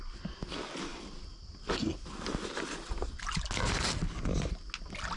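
Rummaging through bags and gear: irregular rustling, knocks and clicks of objects being moved and handled close to the microphone, with a louder scuffle about three and a half seconds in.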